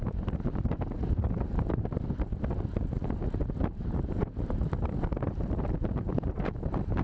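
Wind rushing and buffeting over a bike-mounted GoPro's microphone as the road bike travels at around 30 mph, a loud steady roar with constant gusty flutters.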